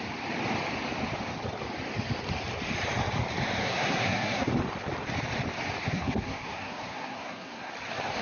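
Small sea waves breaking and washing on the shore below, a steady surf hiss that swells and fades, with gusts of wind rumbling on the microphone.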